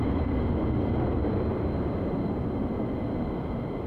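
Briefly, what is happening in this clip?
Distant rumble of an F-35A Lightning II's single F135 turbofan engine as the jet flies high overhead.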